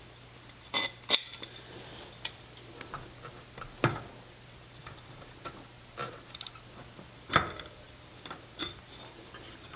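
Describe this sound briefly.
Bicycle rear sprocket and its mounting bolts clinking and tapping against the wheel's spokes and hub while being lined up and bolted on by hand: about nine separate metallic clinks.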